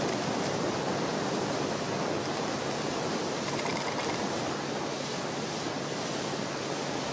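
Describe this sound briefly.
A small aluminium boat running at speed on its 50 hp Yamaha outboard: a steady, dense rush of wind and water noise.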